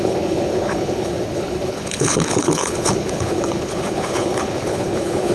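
Cling film crinkling and crackling as it is pulled off the roll and wrapped around a sandwich, in a burst lasting about a second, a little over one and a half seconds in. A faint steady hum runs underneath.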